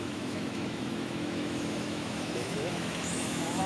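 Steady low drone of a distant motor engine, with a few faint high chirps near the end.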